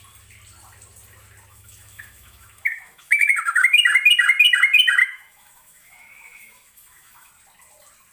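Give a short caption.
Yellow-vented bulbul singing.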